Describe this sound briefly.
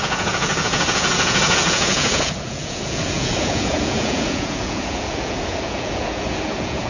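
A heritage train sounds its whistle.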